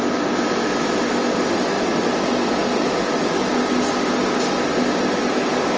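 Madrid Metro Line 1 train heard from inside the carriage as it pulls out of the station: a steady mechanical hum and rush with a faint constant whine.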